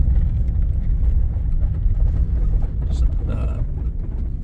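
Pickup truck driving slowly on a gravel farm lane, heard from inside the cab: a steady low engine and road rumble that eases slightly toward the end as it slows.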